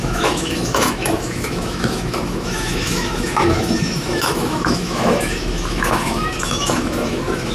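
Metal spoon scraping and clinking inside a tin can as wet cat food is scooped out into a plastic container: faint, scattered short clicks and scrapes with soft wet sounds.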